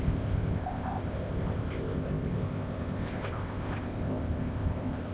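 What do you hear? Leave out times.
Steady street traffic, with vehicles passing on the road.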